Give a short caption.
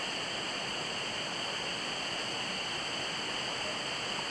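Waterfall crashing down a rocky cascade into a pool, a steady, unbroken rush of white water.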